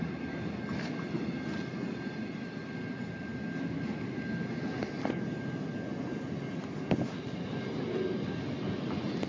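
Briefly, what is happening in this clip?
Freight train wagons rolling past: a steady rumble with the clatter of wheels over rail joints, broken by sharp clanks.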